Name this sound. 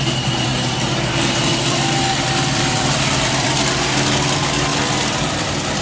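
monster truck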